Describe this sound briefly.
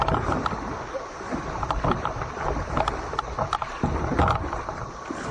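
Kayak paddling.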